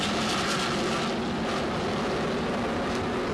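BAE Hawk jet trainer's single Rolls-Royce Adour turbofan roaring overhead as the jet flies away, its pitch sliding slightly down; the high whine drops away about a second in, leaving a steady low rumble.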